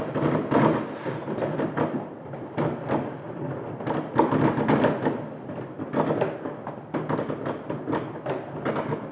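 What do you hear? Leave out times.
Many consumer fireworks going off at once across a town in a continuous barrage: bangs and crackling packed so densely they run together into a rumble.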